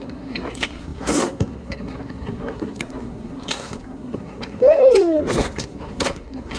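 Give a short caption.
Close-miked mouth sounds of a man eating saucy instant noodles: a run of wet slurps, smacks and clicks.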